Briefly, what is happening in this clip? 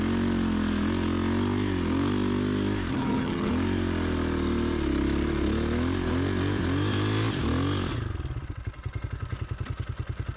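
Dirt bike engine revving hard and unevenly, rising and falling with the throttle, as it works up a hill climb.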